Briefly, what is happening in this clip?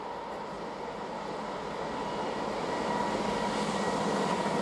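Diesel-hauled freight train approaching and passing.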